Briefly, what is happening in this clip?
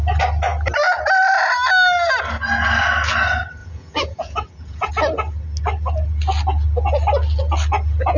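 Aseel roosters crowing.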